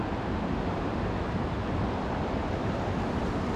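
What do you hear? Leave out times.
A small waterfall and rocky stream rushing steadily over boulders. The stream is running high after heavy monsoon rain.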